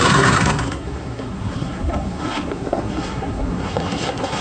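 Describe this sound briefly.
Airboat hull sliding back off its trailer rollers onto grass as two men push it.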